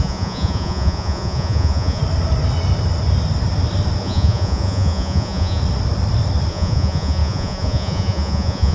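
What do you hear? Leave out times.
Steady chorus of insects, a constant high-pitched trill, over a low steady rumble.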